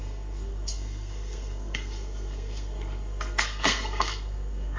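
Clicks and knocks of a Thermomix's stainless steel mixing bowl being handled on a wooden counter and its blade assembly unlocked and taken off, with one loud clunk about four and a half seconds in. A low steady hum lies underneath.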